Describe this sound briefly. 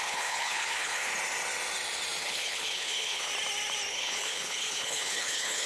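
Electric motors and plastic gearing of a large Lego Technic RC snow blower whining as it drives and spins its blower through snow, the pitch wavering with the load. The motors are straining in the cold.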